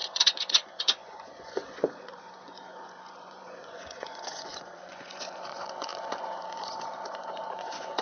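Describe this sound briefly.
Kitchen clatter.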